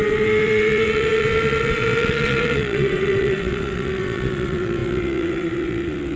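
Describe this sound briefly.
Suzuki GSF250 Bandit's 250 cc inline-four engine running hard at high revs on the move.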